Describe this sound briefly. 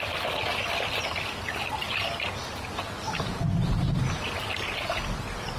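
Water sloshing and splashing in a plastic tub as a toy is washed by hand, with birds chirping in the background.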